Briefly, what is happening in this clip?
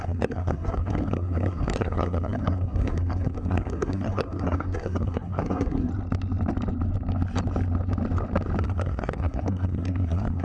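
Mountain bike riding down a rough dirt singletrack, heard through a bike-mounted action camera: a steady low wind rumble on the microphone with constant rattling and clatter from the bike and camera mount over the bumps.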